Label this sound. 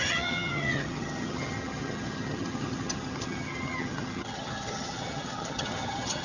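grilling meat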